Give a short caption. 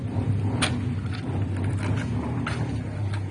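Irregular sharp knocks and clicks, like handling or stepping on broken concrete rubble.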